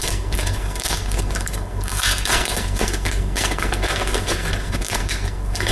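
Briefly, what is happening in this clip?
Foil wrapper of a Panini Optic trading-card pack being torn open and crinkled by gloved hands: irregular crackling and tearing, with several louder flurries.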